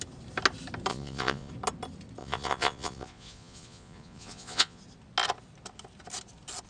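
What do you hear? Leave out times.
Metal hand tools clinking as a ratchet and socket work a bolt, in scattered sharp clicks at an uneven pace.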